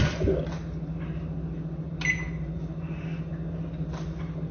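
A fork testing a baked pound cake in its dish: a thump right at the start, then one short clink with a brief ring about two seconds in, over a steady low kitchen hum.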